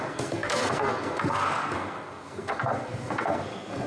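Foosball in play: a run of sharp, irregular clacks as the ball is struck by the plastic figures and knocks against the table, with the rods rattling between hits.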